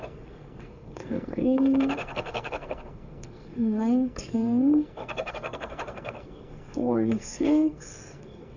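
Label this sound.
scratch-off ticket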